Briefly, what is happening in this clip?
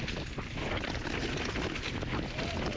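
Wind buffeting the microphone of a camera riding along on a mountain bike, a steady low rumble, with frequent rattles and knocks from the bike over the rough dirt trail.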